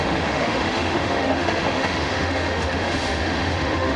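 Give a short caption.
Freight train cars rolling past close by: a steady, loud noise of steel wheels running on the rails, with a few brief sharp sounds along the way.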